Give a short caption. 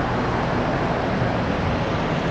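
Road traffic on a street.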